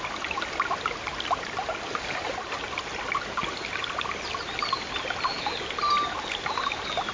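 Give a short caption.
Shallow river water babbling and trickling over rocks, a steady splashing flow.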